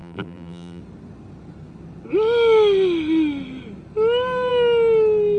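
A woman's voice: a short laugh and 'yeah' just after the start, then two long, drawn-out high vocal notes, a wail-like 'ooh' in falsetto, each sliding down in pitch. The first comes about two seconds in, the second right after it, and the second is held longer.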